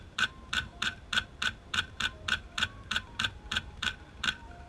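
PolarStar Fusion Engine high-pressure-air airsoft rifle firing a quick string of single shots, about fifteen sharp pops at roughly three a second, stopping about four and a half seconds in.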